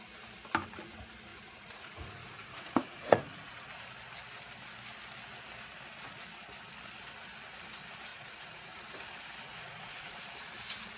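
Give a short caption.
A metal spoon clinking rapidly against a ceramic bowl as a sauce is stirred.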